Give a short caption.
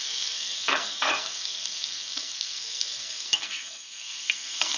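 Diced green capsicum sizzling in hot oil in an aluminium kadai.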